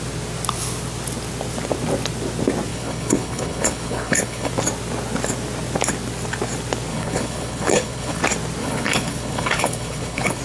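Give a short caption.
Close-miked chewing of a soft cream-topped sponge cake: moist mouth smacks and sharp clicks at irregular intervals, picked up by a clip-on microphone at the collar.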